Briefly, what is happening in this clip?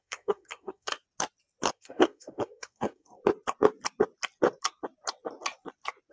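Close-miked chewing of crisp food, starting with a potato chip.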